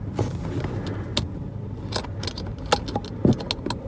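Handling of a leather ring-bound agenda: a scatter of small, sharp clicks and rustles from its pages and metal binder rings as it is pressed and shut, over the low steady hum of a car cabin.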